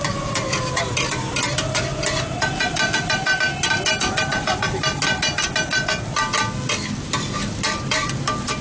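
Two flat metal spatulas clanking and scraping on a hot iron griddle, chopping an egg with onions and chillies into pieces. It is a rapid, uneven clatter of strikes with a metallic ring, busiest in the middle and thinning out near the end.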